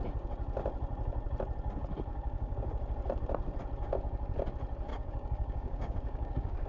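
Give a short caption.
Motorcycle engine running at low, steady revs while the bike rolls down a steep, rough dirt track, with scattered knocks and rattles as it jolts over stones.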